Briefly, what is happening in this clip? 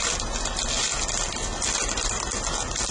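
Hockey card pack wrapper crinkling and tearing as it is opened, in quick irregular rustles.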